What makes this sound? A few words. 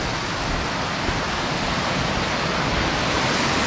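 creek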